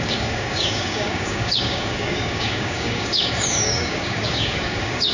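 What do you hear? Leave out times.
Songbirds calling.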